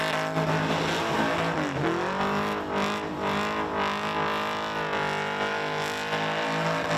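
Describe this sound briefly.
Supercharged Commodore ute's engine held at high revs through a burnout, rear tyres spinning in smoke.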